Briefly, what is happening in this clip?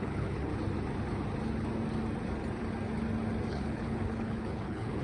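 Steady low drone of diesel tractor engines and the cane-unloading machinery running while the hydraulic ramp tilts a loaded tractor-trolley.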